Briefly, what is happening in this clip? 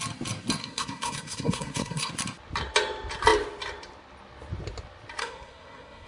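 A hand tool tightening the clamping ring that holds the attic exhaust fan's blade on the new motor's shaft.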